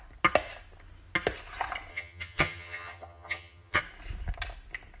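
Metal spoon stirring chicken macaroni salad in a bowl: soft scraping, with irregular sharp clinks of the spoon against the bowl, four of them loud.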